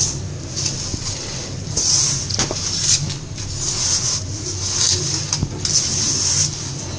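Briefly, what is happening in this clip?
Hands mixing and kneading crumbly whole-wheat flour dough in a stainless steel bowl: a scratchy rustling and squishing of the dough, with a few sharp clicks against the steel bowl.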